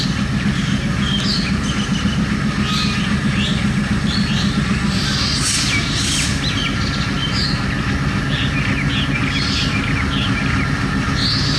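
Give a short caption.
Diesel locomotive engine running with a steady low drone as it slowly approaches on the track. Short bird chirps sound on and off over the engine.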